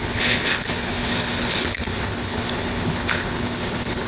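A few scattered computer keyboard keystrokes, sharp single clicks with a close group of three about two seconds in, over a faint steady hum.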